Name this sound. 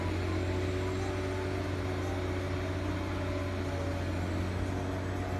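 crane engine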